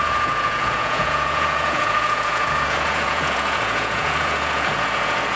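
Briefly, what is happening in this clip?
Terraplane TD38 (Dongfeng) compact diesel tractor engine running steadily while the tractor works its front loader.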